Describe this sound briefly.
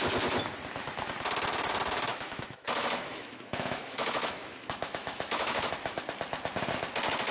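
Full-auto machine-gun fire from several guns on a firing line: long rapid bursts that overlap and run almost without a break, with only short pauses between strings.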